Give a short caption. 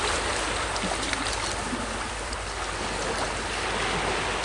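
Wind and sea noise on a small open fishing boat: wind rushing over the microphone and water washing around the hull.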